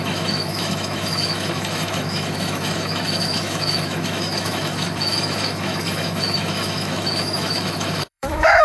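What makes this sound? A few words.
rooster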